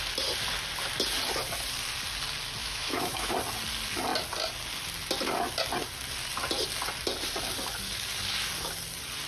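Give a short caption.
Chow mein noodles with chicken and vegetables stir-fried in a wok over high heat: a steady sizzle, broken by irregular scrapes and clinks of the metal spatula against the pan as the noodles are tossed.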